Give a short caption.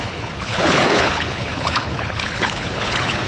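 Small waves washing at a sandy shoreline with wind buffeting the microphone, a steady rushing hiss.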